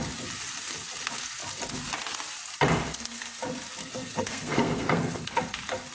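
Garlic, ginger, green chilli and curry leaves sizzling in hot olive oil in a non-stick frying pan over very high heat, stirred with a wooden spatula that scrapes and taps against the pan.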